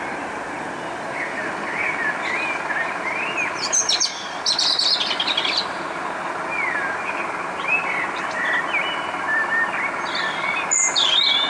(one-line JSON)
{"title": "tondatei.de: ottostraße köln", "date": "2010-07-13 03:43:00", "description": "vogelsang, straße, straßenbahn", "latitude": "50.95", "longitude": "6.92", "altitude": "53", "timezone": "Europe/Berlin"}